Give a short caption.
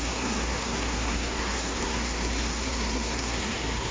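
Tractor diesel engine running steadily, driving a 6x6 PTO water pump that is discharging a heavy jet of water. The engine's low steady drone sits under an even rushing noise from the water.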